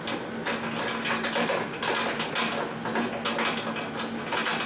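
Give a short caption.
Small metallic clicks and rattles of a wing nut being spun by hand down a threaded stud, tightening a corrugated metal hurricane shutter panel in place.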